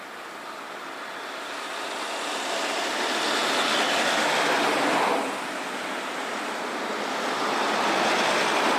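Road traffic passing close by with no siren: the tyre and engine noise of a Mercedes van ambulance swells and passes about four and a half seconds in, then rises again as a 4x4 response vehicle and following cars pass near the end.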